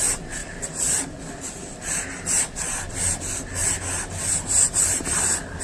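Pencil scratching across drawing paper in quick, repeated sketching strokes, about two or three a second.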